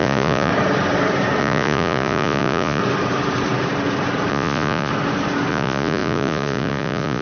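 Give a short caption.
Soap-making production machinery running: a steady motor hum with several held tones under a constant mechanical noise.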